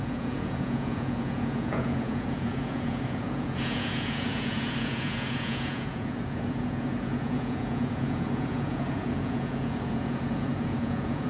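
Steady hum of pneumatic machinery running. About three seconds in comes a hiss of compressed air lasting about two seconds, which then cuts off.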